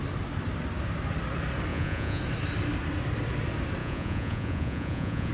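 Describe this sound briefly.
Steady low outdoor background rumble.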